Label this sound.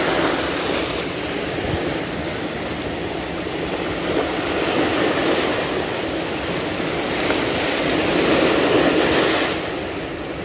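ocean waves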